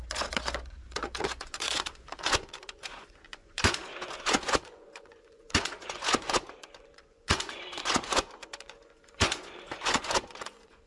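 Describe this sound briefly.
Quick clusters of sharp plastic clicks and clacks from a Nerf sniper-style blaster being worked and fired.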